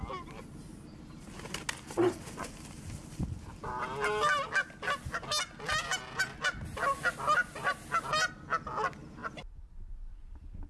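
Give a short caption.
Canada geese honking.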